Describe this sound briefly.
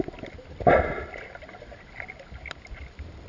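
Muffled underwater sound picked up through a GoPro's waterproof housing.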